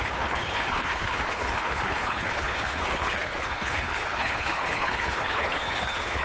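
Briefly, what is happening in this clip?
A concert-hall audience and orchestra applauding steadily at length, with voices calling out over the clapping.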